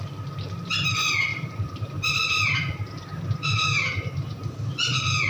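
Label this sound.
bird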